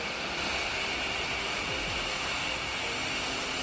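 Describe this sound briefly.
Motorcycle engine running steadily at speed under a heavy rush of wind on the microphone.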